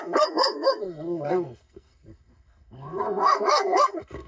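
A dog vocalizing: two drawn-out, wavering calls that slide down in pitch, then a short sharp bark near the end.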